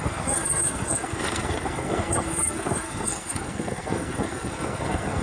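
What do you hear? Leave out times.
Vehicle engine and road noise while riding, with wind rushing over the microphone.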